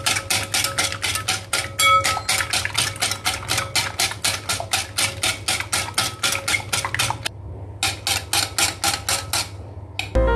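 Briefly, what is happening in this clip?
Wire balloon whisk beating egg and sugar in a bowl by hand.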